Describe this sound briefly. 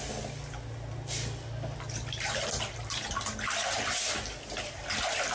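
Clothes being hand-washed in a plastic basin of soapy water: irregular sloshing and splashing as the garment is scrubbed and swished.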